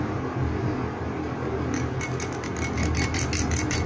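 A spoon clicking rapidly against a cut-glass bowl as a thick paste is stirred, starting about halfway through, over a low steady room hum.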